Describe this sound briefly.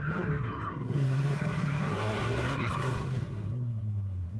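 Drift car's engine revving up and down as it is driven through a cone course.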